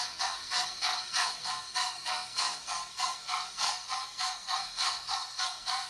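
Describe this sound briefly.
A model freight train running past.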